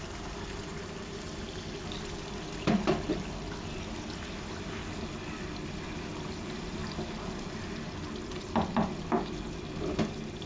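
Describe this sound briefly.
Hot water being poured into a pan of frying rice, chicken and potatoes, a steady watery hiss and sizzle, with several sharp knocks against the pan spread through.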